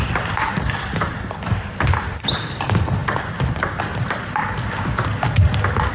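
Table tennis rally: the plastic ball clicking off the rubber-faced paddles and bouncing on the table in quick succession.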